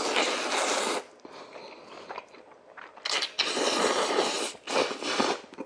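A person slurping Jjapagetti black-bean-sauce noodles: long noisy slurps, the first right at the start and the second about three seconds later, each lasting about a second, with a shorter one just after the second. Quieter chewing comes between them.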